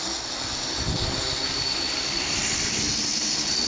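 Quadcopter's four Turnigy D2836/11 brushless motors spinning 11x4.7 APC slow-fly propellers in flight: a steady buzz with a high whine on top. It swells louder and brighter about three seconds in, with a brief low rumble about a second in.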